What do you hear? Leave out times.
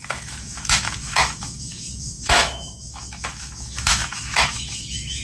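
Plastic toy guns being handled: irregular sharp plastic clicks and clacks, in quick runs at times, over a steady high hiss.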